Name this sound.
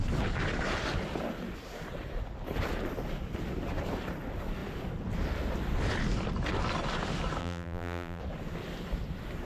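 skis on snow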